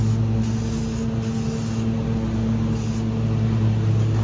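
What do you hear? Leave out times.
Aerosol spray-paint can spraying in a run of short hissing bursts, with a steady low hum underneath.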